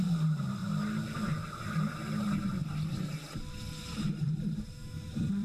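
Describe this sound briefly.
CNC plasma cutter cutting 5/16-inch steel plate: a steady hiss from the plasma arc, with the machine's drive motors whining in pitches that glide up and down and cross each other as the torch traces a circle.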